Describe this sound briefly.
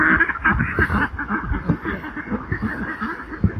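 Ducks quacking, many at once in a rapid chattering chorus.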